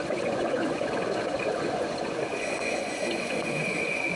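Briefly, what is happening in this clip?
A scuba diver breathing through a regulator underwater.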